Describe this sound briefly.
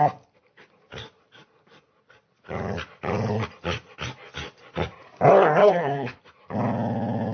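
A dog snarling and growling aggressively in rapid, choppy bursts, the sound of an attacking dog.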